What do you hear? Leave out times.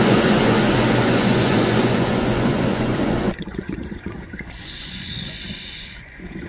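Underwater water noise.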